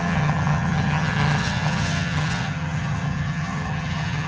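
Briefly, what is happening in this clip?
Large engine of a mud bog racing vehicle running at steady speed, holding one pitch and slowly fading.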